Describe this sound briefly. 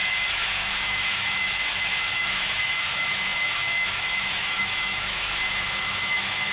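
H0-scale model trains running on the track: a steady whirr of locomotive motors and rolling wheels, with a thin steady whine.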